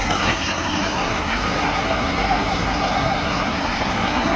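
Kubota M8540 tractor's four-cylinder diesel engine running steadily.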